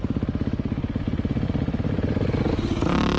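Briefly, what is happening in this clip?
Dirt bike engine heard up close from the bike being ridden on a motocross track.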